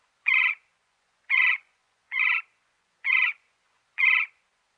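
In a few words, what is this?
woodpecker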